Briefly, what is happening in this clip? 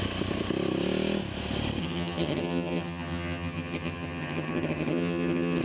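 Dirt bike engine running under load, heard from on the bike, revving up and easing off again and again, with knocks and rattles from the bike over rough ground.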